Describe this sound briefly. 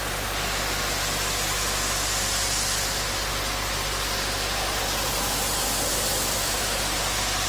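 Grain-handling machinery running very loud and steady as a truck unloads corn into a grain pit: a constant low hum under an even rushing hiss, from the auger carrying the corn up into the grain bin.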